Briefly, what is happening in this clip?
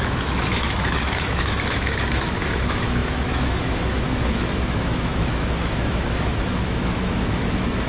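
City street traffic: a steady low rumble of vehicles running on the road.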